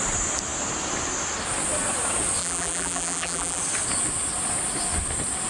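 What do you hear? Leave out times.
A steady chorus of cicadas buzzing in the trees, a continuous high shrill that shifts slightly in strength a few times.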